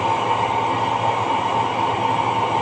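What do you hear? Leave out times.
Steady machinery drone with a constant whine, unchanging throughout.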